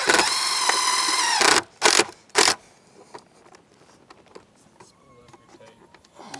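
DeWalt 20V cordless drill running steadily for about two seconds, driving a screw through a metal pipe boot's flange into the metal roof panel, followed by two sharp knocks.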